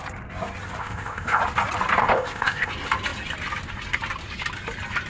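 Small live fish flapping and splashing as they are shaken out of a ring net into a pot of water: a run of irregular wet slaps and patters, busiest about two seconds in.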